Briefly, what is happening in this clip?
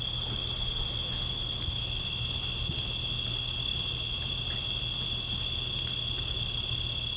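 Crickets trilling in a steady night chorus, one continuous high trill at two close pitches, over a faint low hum.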